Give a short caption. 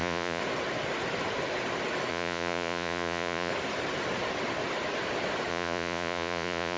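Shallow river water rushing steadily over rocks and gravel in a riffle.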